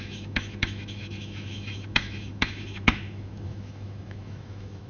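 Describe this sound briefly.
Chalk writing on a chalkboard.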